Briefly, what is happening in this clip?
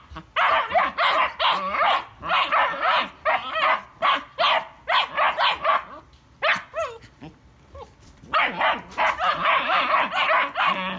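German Shepherd puppies barking at each other in rapid strings of yappy barks while play-fighting.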